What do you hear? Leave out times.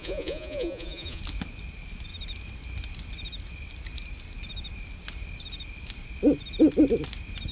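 Night ambience.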